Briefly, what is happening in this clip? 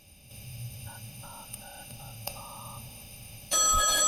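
Telephone keypad tones: about five short two-note beeps as a number is dialled.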